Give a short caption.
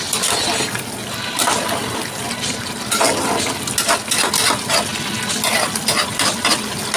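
Steel spoon stirring chicken and potato curry in a metal pot on a gas stove, scraping and clicking against the pot, with a few louder knocks, over the steady sizzle of the cooking curry.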